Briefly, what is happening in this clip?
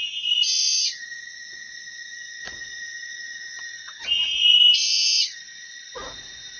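Forest insect chorus.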